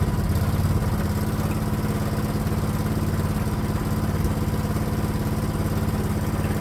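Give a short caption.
Mini excavator engine idling steadily.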